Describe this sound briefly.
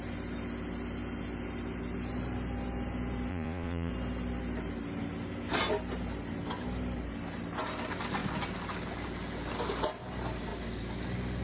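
Volvo EC18C mini excavator's diesel engine running steadily while the arm and bucket are worked hydraulically, with a few sharp clanks and knocks.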